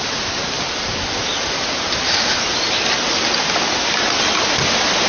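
Steady background hiss with a few faint taps and one sharp click about four and a half seconds in, from hands handling cables beside a bicycle frame.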